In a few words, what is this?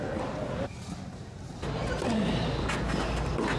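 tennis ball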